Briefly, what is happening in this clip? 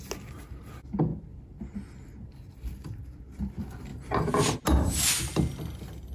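Irregular knocks, clunks and rubbing from hands and a tool working on the tap fittings and copper supply pipes under a bath.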